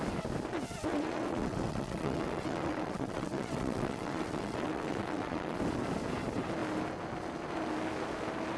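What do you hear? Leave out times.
Hubsan quadcopter's motors and propellers whining steadily, heard through the 808 keychain camera mounted on the drone, the pitch wavering a little as the throttle changes. Wind rushes over the microphone.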